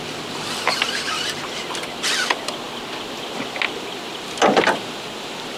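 Fishing reel clicking and ratcheting in short spells while a hard-pulling striped bass is played on the rod, over a steady background hiss. The loudest burst comes about four and a half seconds in.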